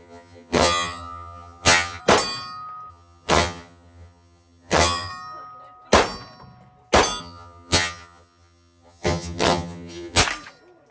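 Gunshots fired one after another at a shooting range, about eleven sharp reports roughly a second apart. Several are followed by a ringing clang that fades over about a second, the sound of a steel target being hit.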